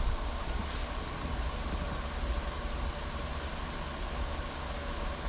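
A steady rushing noise with a low hum, over which electrical wire is handled and worked with a wire stripper, giving faint rustles and a few light clicks.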